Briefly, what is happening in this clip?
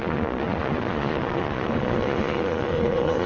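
Steady noise of trains at a station.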